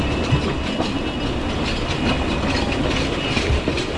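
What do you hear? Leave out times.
Narrow-gauge train running along the track: a steady rumble with frequent clicks of the wheels over the rail joints.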